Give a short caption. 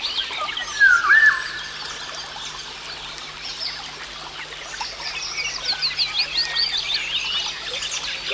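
Rainforest ambience: a dense chorus of birds chirping and trilling in rapid high notes.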